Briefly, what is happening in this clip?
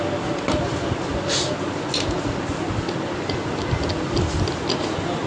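Scattered light clicks and rattles of wires, crocodile clips and a small circuit board being handled.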